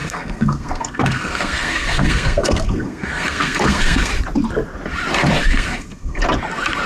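Overhead jigging reel being cranked to wind in a hooked fish on a jig, with water lapping against the small boat's hull. The sound swells and eases about every couple of seconds.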